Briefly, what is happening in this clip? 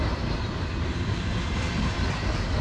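Freight cars rolling past close by, their steel wheels clattering over the rail joints in a steady, loud run of clicks and rumble.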